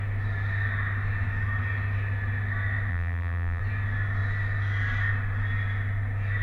Utena, Lithuania, metalic fence
contact microphones on metalic fence surrounding construction zone. almost windless evening. litle pine forest with hundreds of crows is near. on the other side - a street and it's transport drone
27 March, 18:10